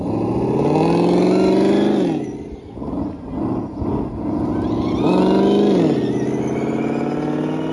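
Software-simulated straight-piped HEMI V8 engine sound from the sound controller's speaker on a radio-controlled pickup truck, revving as the truck drives. The pitch climbs for about two seconds and falls, three short throttle blips follow, then it jumps up again, holds and drops off near the end.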